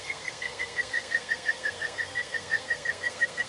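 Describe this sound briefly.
Mesh sanding sheet (Mirka Abranet) on a hand sanding block squeaking over car primer.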